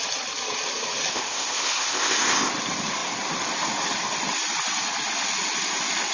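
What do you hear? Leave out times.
High-pressure water jet from a hand-held hose nozzle blasting into a hard earth-and-rock cliff face: a loud, steady hissing gush of spray and splashing.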